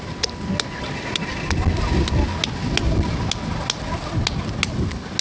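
Soft low pats and thuds of hands kneading and shaping a lump of potter's clay, with sharp irregular clicks about two a second throughout.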